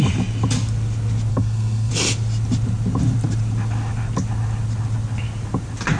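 A steady low hum, with a few separate clicks and knocks as old spark plug wires are worked loose from the engine and pulled free.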